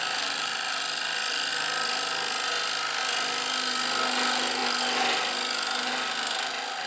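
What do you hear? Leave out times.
Hand scraper cutting the face of a wooden flywheel mould spinning on a lathe, a continuous loud rasping scrape over the running machine, as the mould is faced down to depth. The cutting noise breaks off briefly a few times as the tool eases off the wood.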